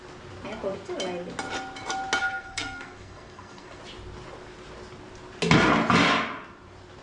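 Metal utensils clinking against a metal cooking pot several times, with the pot ringing briefly after the strikes. A short, loud rush of noise follows near the end.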